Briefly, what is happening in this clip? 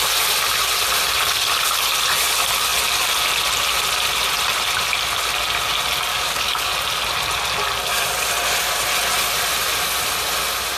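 Mixer-ground onion sizzling in hot oil in a stainless steel kadhai, the hiss dying down gradually as the onion's water cooks off.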